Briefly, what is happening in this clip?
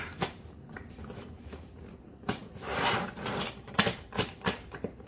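Hard plastic toy parts of a Tobot Agent Titan clicking, knocking and rattling as the toy's arms are moved and it is set down on a table. The clicks come irregularly, with brief rustling between them.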